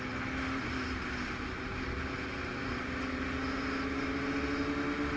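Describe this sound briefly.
Motorcycle engine running under way with steady wind rush, its note climbing slowly and easing back.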